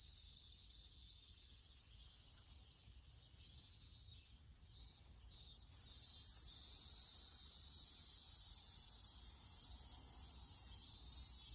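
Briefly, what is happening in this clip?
Cicadas in a steady, unbroken high-pitched chorus. A fainter, broken chirping comes and goes just beneath it.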